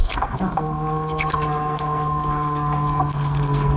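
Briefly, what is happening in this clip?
Rustling and crackling of fiberglass silencer packing wool being rolled and wrapped in tape by hand.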